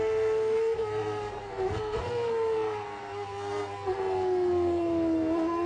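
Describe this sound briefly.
Formula 1 V8 engine running at racing revs. Its pitch climbs and falls again and again.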